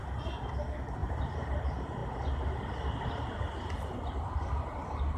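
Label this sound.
traffic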